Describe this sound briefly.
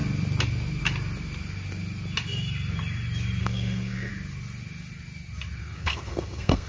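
Sharp metallic clicks and knocks as the gear-shift lever is worked back and forth in the removed gearbox top cover of a Mahindra Jeep, testing the shift mechanism for a sticking third gear.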